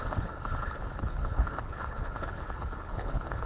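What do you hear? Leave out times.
Wheels of a husky team's rig rolling over a gravel forest track: a steady low rumble with irregular jolts and bumps, and wind on the microphone.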